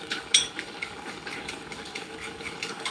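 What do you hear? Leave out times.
Chopsticks beating eggs in a small ceramic bowl.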